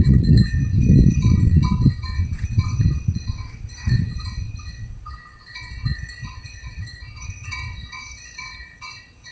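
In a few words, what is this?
wind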